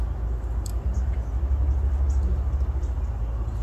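A few faint light clicks as a copper cable lug is worked onto the stripped strands of a heavy battery cable, over a steady low hum.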